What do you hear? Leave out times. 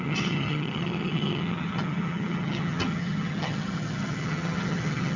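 Steady roar of a large open-flame burner under a kadhai of moong dal frying in hot oil, with a few sharp metallic clicks from the stirring ladle.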